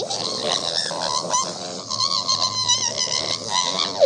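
A long, high-pitched, wavering vocal squeal held for nearly four seconds, with a couple of brief breaks.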